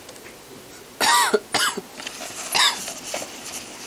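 A person coughing three times in quick succession, starting about a second in.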